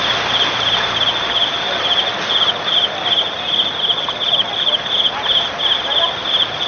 西貢廈門灣 - 灣畔蟲鳴
初秋，晴天。
熱鬧泳灘背後，一片臨海草地傳來蟋蟀鳴響。